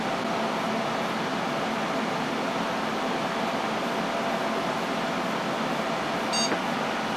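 Desktop computer's cooling fans running steadily during boot, with a short high beep about six and a half seconds in.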